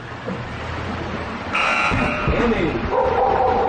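A small rubber ball lands on the concrete balcony floor with a couple of dull thumps about halfway through, under a short loud cry. Near the end comes a steady, held vocal sound.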